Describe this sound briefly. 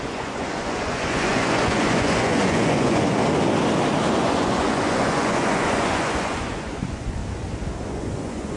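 Small waves breaking and washing up a sandy beach, the surf noise swelling and fading in several long surges.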